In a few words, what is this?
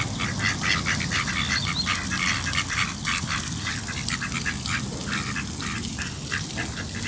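duck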